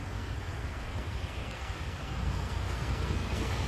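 Steady low rumble of nearby road traffic.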